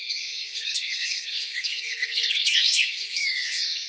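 A dense chorus of songbirds, many quick chirps and whistles rising and falling over one another. It comes in suddenly at the start.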